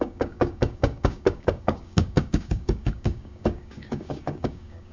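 Gloved fingers rapidly knocking on the bare steel outer panel of an Audi 80 rear door, about five or six knocks a second, growing fainter after about four seconds. It shows how the door sounds before any sound insulation is fitted.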